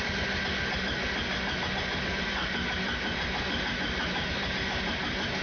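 Electric starter cranking the cold single-cylinder engine of a 2004 Honda Reflex scooter at 14°F, a steady, sustained crank without the engine catching, throttle closed so the starter enrichment circuit feeds it.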